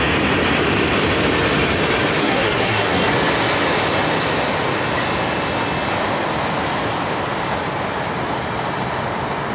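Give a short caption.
Freight train cars rolling past: steel wheels clattering over the rail joints in a steady rumble.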